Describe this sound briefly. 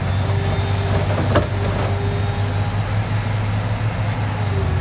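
Liebherr 964 crawler excavator's diesel engine running steadily under load, with a hydraulic whine that rises and falls as the boom, bucket and swing move.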